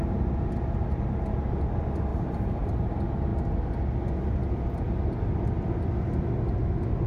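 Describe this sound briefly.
Steady road noise inside a moving car's cabin at highway speed: an even low rumble of tyres and engine with no changes.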